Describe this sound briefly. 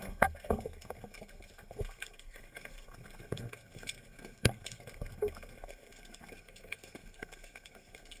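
Muffled underwater sound picked up through a waterproof camera housing: water swishing past with irregular knocks and gurgling bursts.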